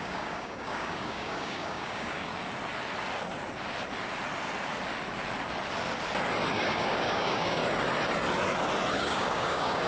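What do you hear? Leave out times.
Handheld gas blowtorch burning with a steady hiss as its flame chars a bare wooden axe handle.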